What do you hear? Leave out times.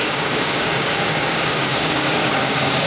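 Model freight train rolling past, its many cars' metal wheels on the track making a steady rushing clatter.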